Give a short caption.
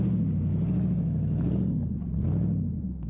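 Pickup truck engine pulling in low gear.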